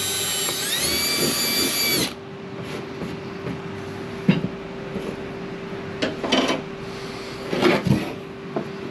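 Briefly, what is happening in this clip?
Cordless drill boring a hole through a hardboard sheet.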